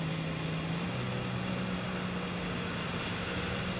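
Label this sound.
jet ski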